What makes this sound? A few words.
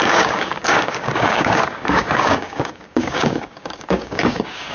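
packing paper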